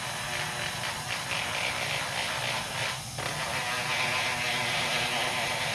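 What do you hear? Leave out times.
Foredom flexible-shaft carving tool spinning a 180-grit sanding drum against wood.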